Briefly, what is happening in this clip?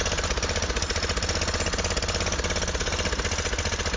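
Craftsman LT1500 riding mower engine running steadily, its carburetor's low-side jet freshly drilled out to cure surging. It runs a little better but still not at its best.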